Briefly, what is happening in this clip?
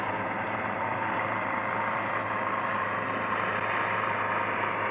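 Small diesel locomotive of a narrow-gauge beach train running at a steady pace as it hauls its carriages, its engine a constant low hum.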